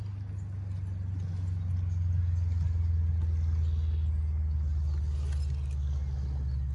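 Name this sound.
engine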